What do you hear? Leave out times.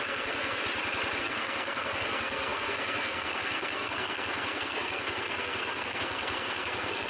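Single-cylinder diesel engine of a Quick G1000 two-wheel hand tractor chugging steadily under load as it levels a flooded rice paddy. It fades slightly as the tractor moves away.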